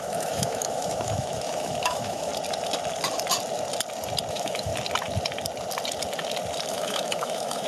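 Two eggs frying in a nonstick pan, sizzling over a steady hiss with scattered crackling pops throughout.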